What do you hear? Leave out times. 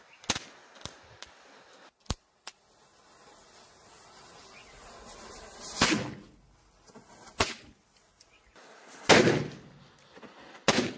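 Burning matchstick chain flaring and hissing, broken by about eight sharp firecracker bangs at irregular intervals as small bijli crackers along the chain go off.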